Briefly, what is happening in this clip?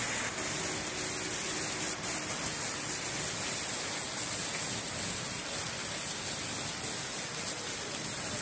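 Heavy rain pouring onto a flooded road and parked vehicles, a steady hiss.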